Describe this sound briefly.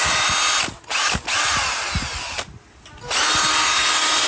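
Panasonic EZ7960 18 V cordless hammer drill running free with no load, its motor whine steady at full trigger.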